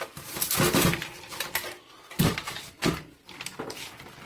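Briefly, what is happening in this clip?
Irregular clunks, knocks and rattles of sheet-metal casing and plastic parts being handled during the dismantling of a Denon hi-fi's twin cassette deck unit.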